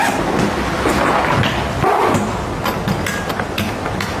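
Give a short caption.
Suitcase packing: the fabric divider panel rustles and a zipper is drawn in a few quick strokes.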